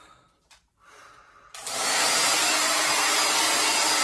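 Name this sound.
hair dryer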